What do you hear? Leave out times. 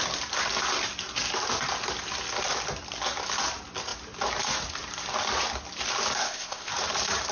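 Scissors snipping through the plastic wrap on a new motocross tire in a run of short, irregular cuts, with the plastic crinkling as it is handled.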